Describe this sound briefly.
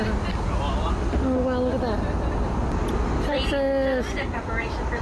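Jet airliner cabin noise during descent: a steady loud low rumble of the engines and rushing air, with faint muffled voices in the cabin over it.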